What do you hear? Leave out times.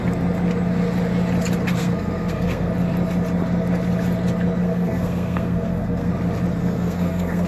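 Charter fishing boat's engine running steadily, a constant low hum, with a few faint ticks.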